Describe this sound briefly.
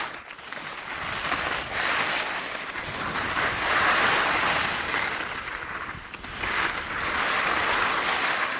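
Wind rushing over the microphone together with the hiss and scrape of skis on packed snow during a downhill run.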